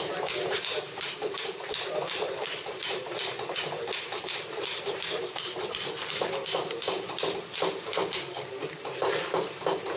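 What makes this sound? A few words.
mallet and chisel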